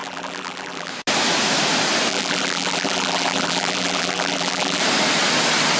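Steady rushing of a waterfall. About a second in it cuts out for an instant and comes back clearly louder.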